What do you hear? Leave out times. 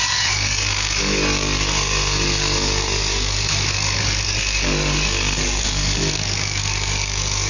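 Straight-knife cloth cutting machine running, its electric motor humming steadily as the vertical reciprocating blade cuts through a stack of denim layers.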